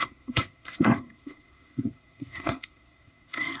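A deck of Romance Angels oracle cards being shuffled by hand: a string of short, sharp card snaps and slaps, the loudest about a second in, with a brief rustle of cards near the end.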